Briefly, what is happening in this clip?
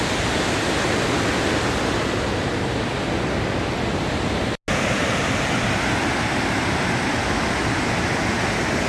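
Dettifoss waterfall pouring into its canyon, heard close up: a steady, loud rush of water.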